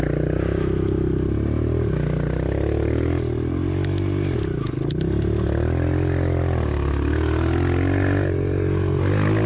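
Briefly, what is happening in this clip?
Motorbike engine running under constantly changing throttle as it is ridden off-road, its pitch rising and falling again and again.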